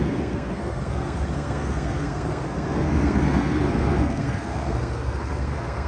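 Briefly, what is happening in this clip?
Bard wall-hung heat pump running in heat mode.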